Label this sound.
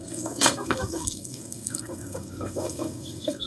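pouring water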